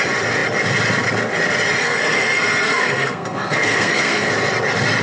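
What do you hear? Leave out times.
Manual lathe turning the rim of a large spoked gear blank, the cutting tool scraping steadily along the metal. The noise breaks off briefly a few times.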